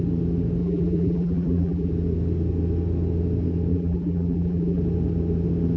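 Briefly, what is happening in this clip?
Cabin drone of a Bombardier Dash 8 Q400's Pratt & Whitney PW150A turboprops and six-bladed propellers during the climb: a loud, steady low hum with one strong tone and its double above it, under a rushing noise.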